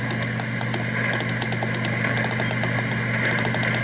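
Homebrew SSB receiver's audio giving band static with a steady low hum while being tuned down the 75-metre band in lower sideband, between stations. Faint quick ticks run through the hiss.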